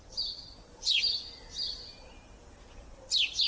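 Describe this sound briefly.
Bird chirping.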